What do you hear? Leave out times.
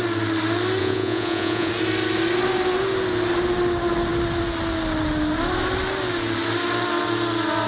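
Motors and propellers of a 5-inch FPV quadcopter whining, the pitch sliding up and down with the throttle.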